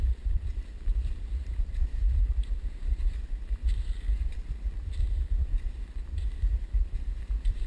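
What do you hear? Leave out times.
Wind buffeting a moving body-mounted camera's microphone, a heavy, uneven low rumble.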